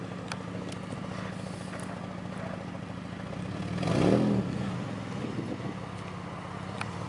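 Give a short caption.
Mercedes SL 350's V6 idling through a custom stainless race exhaust.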